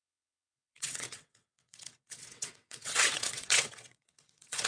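A trading-card pack wrapper crinkling in irregular bursts as it is handled, starting about a second in.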